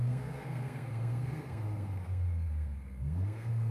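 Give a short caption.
Lada Niva's four-cylinder engine revving up and down repeatedly under heavy load as the 4x4 churns through deep mud.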